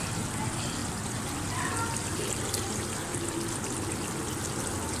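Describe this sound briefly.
Hot oil in a pan of chicken masala sizzling steadily after the flame is switched off.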